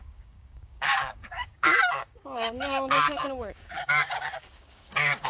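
Domestic geese honking, a run of short harsh calls with one longer, drawn-out call about halfway through.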